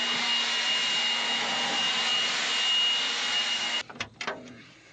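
Cordless battery leaf blower running flat out with a steady high whine, blowing dust and chaff off a combine. It cuts off suddenly about four seconds in, followed by a few light clicks.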